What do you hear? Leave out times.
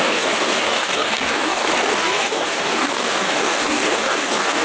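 Shallow rocky stream rushing steadily over stones, with small splashes from hands working fish in the current.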